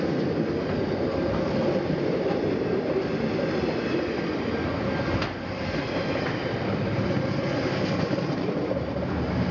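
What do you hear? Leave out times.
Container wagons of a long intermodal freight train rolling past, a loud steady rumble of steel wheels on the rails with a couple of sharp clanks along the way.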